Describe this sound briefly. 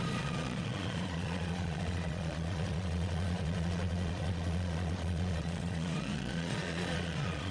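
Harley-Davidson XL1200L Sportster's air-cooled 1200 cc V-twin running at idle.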